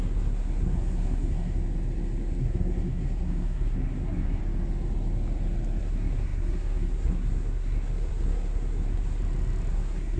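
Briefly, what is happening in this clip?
A car on the move, heard from inside the cabin: a steady low rumble of engine and road, with a faint steady hum.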